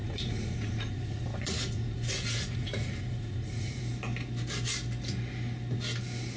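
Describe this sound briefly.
Metal spoon clinking and scraping against a stainless steel stockpot while congealed fat is skimmed off cold soup: scattered light taps and soft scrapes.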